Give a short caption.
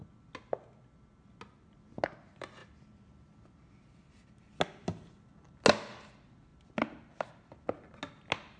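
Plastic bottle crackling as it is squeezed and knocking against a plastic microwave box, used as a suction tool to lift egg yolks away from the whites. Irregular sharp clicks and knocks.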